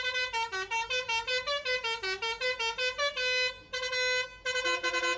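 Basuri telolet bus horn, a set of electric air-horn trumpets, playing a fast tune of short stepping notes, then after a brief break rapid repeated blasts of a several-tone chord near the end.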